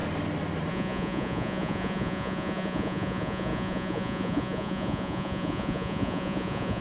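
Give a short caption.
Bristell NG5 ultralight's piston engine and propeller in steady cruise flight, heard from inside the cockpit: a loud, even drone.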